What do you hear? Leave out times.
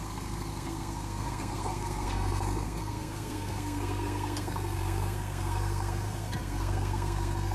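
JCB 3DX backhoe loader's diesel engine running steadily while the machine moves, its note swelling and easing.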